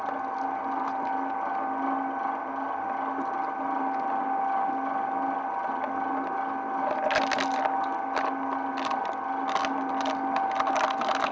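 Twin-shaft shredder running with a steady humming drone, its cutter discs turning. A sharp knock comes just after the start as an item drops onto the cutters. From about seven seconds in there is a run of sharp cracking and clicking as plastic is caught and rattles on the blades.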